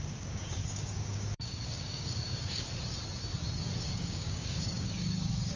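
Outdoor garden ambience: a steady high insect trill, with short high chirps about once a second and a low rumble underneath. About a second in, the sound cuts briefly and the trill comes back at a lower pitch.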